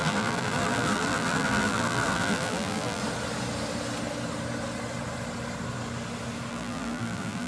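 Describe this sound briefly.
Kärcher Cuda parts washer running.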